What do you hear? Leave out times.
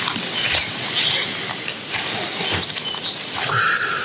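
Footsteps rustling through long grass and bird seed being put into a wooden feeder tray: a run of short scrapes and rattles. Small birds chirp now and then in the background.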